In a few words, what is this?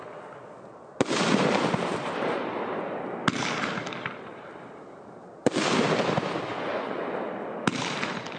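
Roman candle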